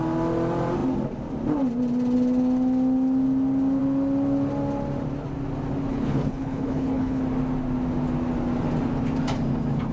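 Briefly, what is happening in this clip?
V8 Supercar's racing V8 engine heard from inside the cabin at speed on track, its pitch climbing under acceleration and falling as the car slows.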